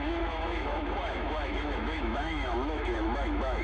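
A CB radio receiving on channel 11: several voices talk over one another through static, in muffled, narrow-band audio, the jumble typical of distant skip stations. A short beep sounds right at the end.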